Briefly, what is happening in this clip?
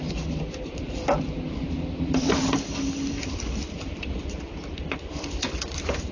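A cordless ratchet running in short spurts, loosening the 12 mm bolts that hold the fuel injectors, amid many light metallic clinks and rattles of tools, bolts and parts being handled.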